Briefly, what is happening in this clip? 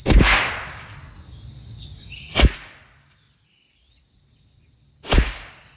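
Rifle shots from a .22 LR bolt-action rifle firing Eley Contact ammunition.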